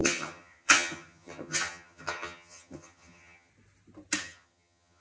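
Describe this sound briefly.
Irregular sharp knocks and taps on wooden stair treads, about nine of them, as a cat bats at and drops a small toy on the steps.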